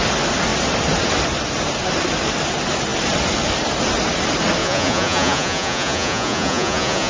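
Sea waves surging and foaming over rocky shore, a steady rush of surf with no single sharp crash.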